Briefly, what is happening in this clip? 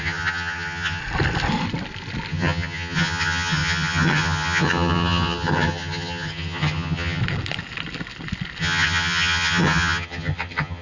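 Scuba diver's regulator underwater.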